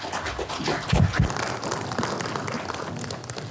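Handling noise on a live handheld microphone: rustling throughout, with two dull thumps about a second in, the loudest sounds here.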